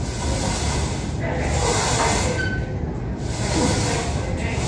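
A person breathing hard during barbell squats, hissing breaths that come and go about every second and a half, over a steady low hum.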